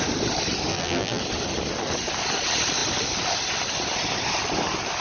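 Steady wind noise on the microphone from moving downhill on skis, mixed with the hiss of skis sliding over packed snow.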